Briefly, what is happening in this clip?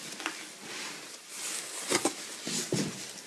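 Rustling and swishing of a goose-down top quilt's slick shell fabric being handled and pulled out of a cardboard box, with a few short, sharp swishes.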